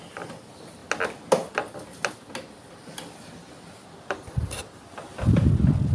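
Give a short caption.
Scattered sharp plastic clicks and taps from hands working on a wall-mounted split air conditioner's indoor unit, around the swing louver and its motor socket.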